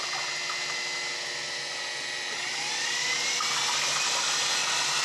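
Electric food processor motor running steadily as it blends a peanut dressing of oil, peanut butter, vinegar, garlic and honey; its whine rises slightly in pitch about halfway through, and the motor cuts off suddenly near the end.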